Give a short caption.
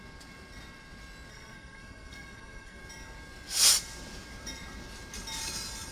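Diesel-electric freight locomotives rumbling past at low speed, with the train's cars rolling behind them.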